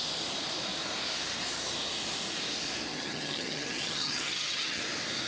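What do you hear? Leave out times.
A Douglas DC-3 Dakota's two radial piston engines running loudly and steadily as it lands and rolls out on the runway, with slow swells in the noise as it passes.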